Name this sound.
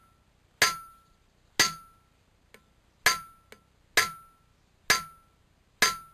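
hammer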